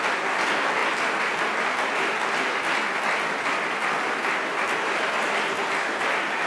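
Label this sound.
crowd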